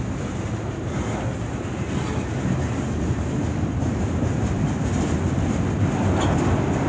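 CN freight train's tank cars and autorack cars rolling past, a steady rumble of steel wheels on rail. It grows a little louder toward the end, with a couple of heavier thumps.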